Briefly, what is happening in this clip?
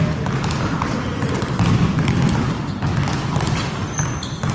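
Basketball bouncing repeatedly on a hardwood gym floor.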